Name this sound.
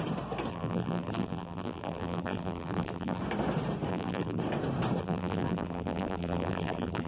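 steam train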